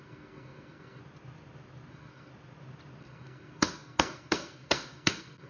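Five sharp knocks in quick succession, about three a second, over a steady low hum.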